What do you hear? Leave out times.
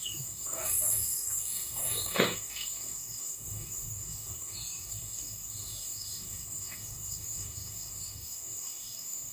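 Steady high-pitched drone of insects in the riverside vegetation, with a few short bird chirps and a couple of sharp clicks.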